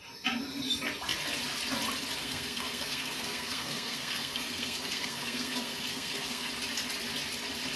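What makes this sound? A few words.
water tap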